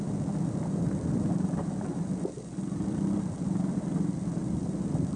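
An engine running steadily, a continuous low rumble with a slight dip about two and a half seconds in.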